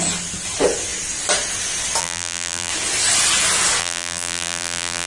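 Chicken masala frying and sizzling in an aluminium pan, with a few light knocks of a steel spoon against the pan in the first couple of seconds.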